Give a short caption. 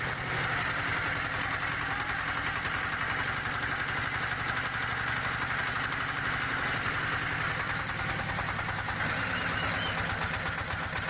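Engine of a wooden river passenger boat running steadily, with a fast, even beat.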